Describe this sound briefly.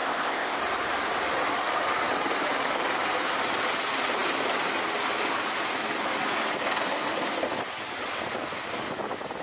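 A CMV-22B Osprey tiltrotor's two turboshaft engines and proprotors at close range.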